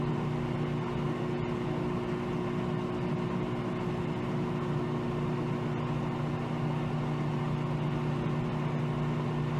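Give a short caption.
Microwave oven running with a steady hum.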